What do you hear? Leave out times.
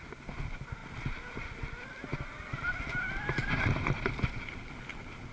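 Mountain bike rolling over a rough dirt trail, rattling with knocks from bumps and roots, while a faint whine rises in pitch several times as the bike speeds up.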